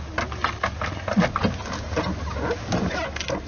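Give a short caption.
Microfiber towels wiping a truck's paint, with footsteps on a wet driveway: a string of irregular short rubs and taps.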